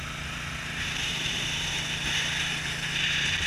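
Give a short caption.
1982 Honda CX500's V-twin engine running steadily under way, with wind rushing over the microphone and swelling louder in two stretches.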